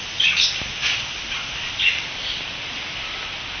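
A few faint, short bird chirps over a low, steady background hum.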